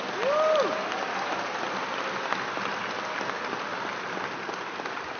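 Audience applauding steadily, with one short rising-and-falling call from a voice about half a second in.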